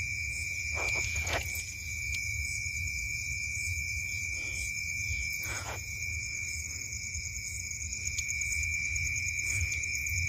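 Crickets chirring steadily in a constant high-pitched chorus. A low rumble and a few faint knocks come from movement close to the microphone.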